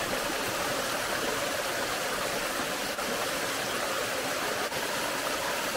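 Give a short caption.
Small forest stream running steadily over a little rocky cascade, an even rush of water.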